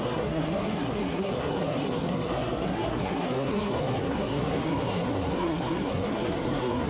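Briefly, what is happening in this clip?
Steady rumbling rush of a train in motion, with a faint low hum under it.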